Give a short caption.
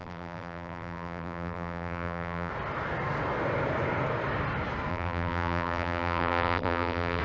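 DHL cargo jet climbing out just after takeoff and passing overhead.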